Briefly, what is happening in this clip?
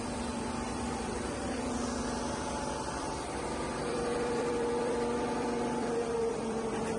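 Truck-mounted road-washing machine running: a steady engine and pump hum over the hiss of water jetting from the rear spray bar onto the road.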